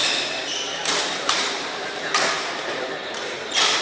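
Badminton doubles rally: several sharp racket hits on the shuttlecock about a second apart, with brief squeaks of shoes on the court floor.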